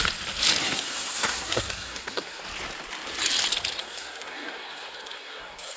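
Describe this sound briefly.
Dry grass and scrub rustling, crackling and brushing against a person and a handheld camera as they push on foot through thick vegetation, with footsteps.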